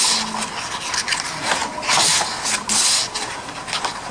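Glossy photobook pages of a K-pop album being turned and rubbed by hand: soft paper swishes and rustles, three main ones near the start, about two seconds in and about three seconds in.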